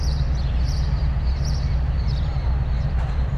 Gral. César Díaz, Montevideo, Departamento de Montevideo, Uruguay - powerplant drone
Montevideo diesel powerplant - Central Termoelectrica "José Batlle y Ordóñez" - with 4 generators with a total output of 343 MW. In this recording we hear 1! generator.
6 November 2021, 11:49